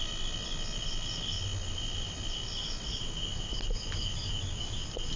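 A steady, high-pitched, slightly pulsing insect-like trill goes on in the background. A little before four seconds in a metal spatula knocks once against the wok as it goes in to stir the simmering fish curry, followed by a couple of soft ticks near the end.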